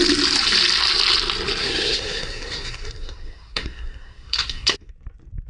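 Hot milk poured from a pot through a mesh strainer into a plastic jug, splashing for about three seconds and then tapering off. A few sharp clacks follow a second or so later.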